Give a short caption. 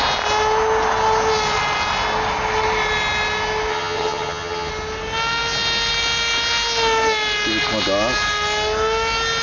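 Electric motor and propeller of a Hacker SkyCarver RC flying wing under power.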